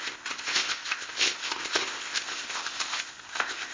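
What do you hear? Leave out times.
Plastic mailer bag crinkling and rustling as it is opened and hands rummage inside, with irregular sharp crackles.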